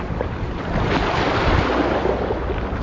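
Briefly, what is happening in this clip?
Wind buffeting the microphone with a steady low rumble, over the wash of open water.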